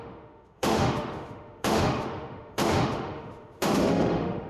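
Five shots from a 5.7×28mm pistol, fired about one a second. Each shot rings out in a long echo off the walls of an indoor shooting range.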